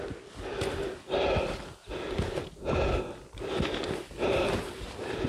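A hiker breathing hard through nose and mouth while climbing, short breaths in and out in a steady rhythm, with a few light footfalls on rock.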